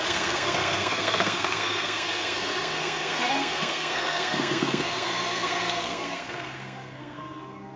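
Electric hand mixer running at medium speed, its beaters whisking egg whites in a stainless steel bowl. The motor starts with a short rising whine, then runs as a steady whir that fades away over the last couple of seconds.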